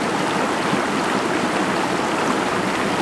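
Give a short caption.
Creek flowing: a steady, even rush of running water with no breaks.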